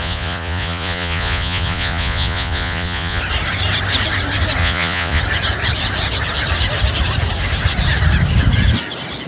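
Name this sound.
gull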